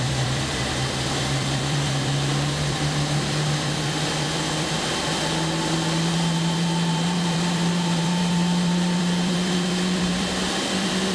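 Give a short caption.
Wide-body twinjet heard at close range from beneath its nose: a steady jet whine and rush.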